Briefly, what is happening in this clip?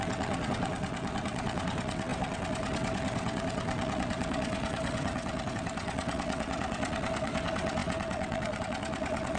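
Antique John Deere two-cylinder tractor engine running under load as it drags a weight-transfer sled.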